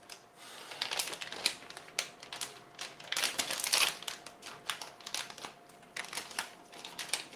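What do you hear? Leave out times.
Silvery anti-static plastic bag crinkling and rustling as it is handled and opened, with scattered sharp clicks of small parts.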